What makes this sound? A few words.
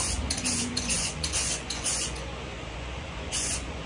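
spray can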